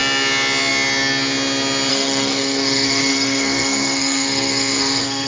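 SawStop table saw running with a 3/4 inch dado stack, the spinning cutters being raised up through a new Baltic birch insert to cut its own zero-clearance opening: a steady, even machine whine.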